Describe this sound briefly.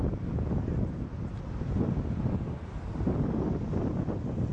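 Wind buffeting an outdoor camera microphone: a steady, low, rushing rumble.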